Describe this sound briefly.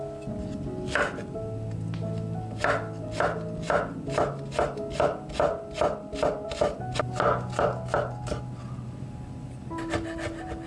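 Chef's knife chopping green onions on a wooden cutting board.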